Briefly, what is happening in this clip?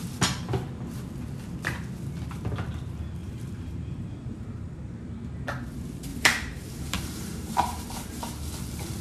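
A plastic-gloved hand mixing tuna and mayonnaise in a ceramic bowl, with about a dozen sharp knocks and clicks against the bowl at irregular intervals.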